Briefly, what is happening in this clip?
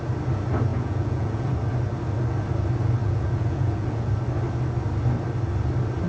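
Arçelik 3886KT heat-pump tumble dryer running mid-cycle: a steady low hum from its drum, fan and compressor, with a few faint taps from the tumbling laundry.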